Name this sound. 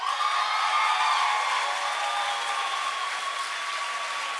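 applause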